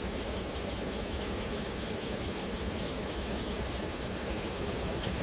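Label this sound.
insects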